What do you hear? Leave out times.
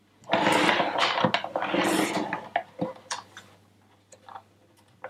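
Sliding paper trimmer cutting through thick paper.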